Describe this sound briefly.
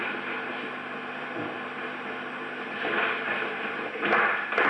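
Steady electrical mains hum on an old video recording.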